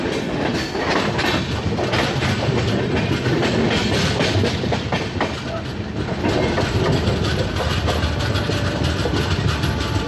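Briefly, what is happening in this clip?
Passenger express train running, heard from aboard.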